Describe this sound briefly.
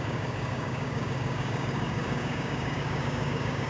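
Diesel train engine idling with a steady low hum.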